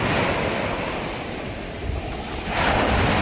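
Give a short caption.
Ocean surf.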